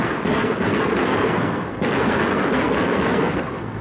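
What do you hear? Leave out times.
Dense, unbroken barrage of fireworks and firecrackers, bang after bang with no gaps.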